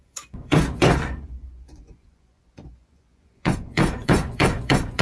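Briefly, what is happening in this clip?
Soft-faced mallet knocking on a Record No 50 plough plane's iron body and steel rods to drive the rods free.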